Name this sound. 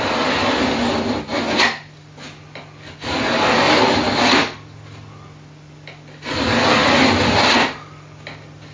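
trowel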